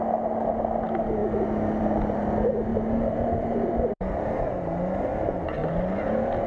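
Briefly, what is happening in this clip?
Nissan Patrol off-roader's engine revving hard again and again as it churns through deep mud ruts with its wheels spinning.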